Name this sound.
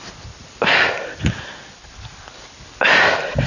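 breathing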